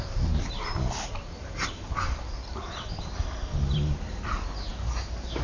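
A large dog making small vocal sounds as it rolls about on its back in the grass.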